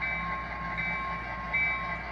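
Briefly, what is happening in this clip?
Model freight train running.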